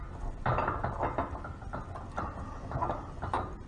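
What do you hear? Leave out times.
Metal clinks and knocks from a Harley five-speed transmission drive gear and its shaft being handled on an arbor press fixture.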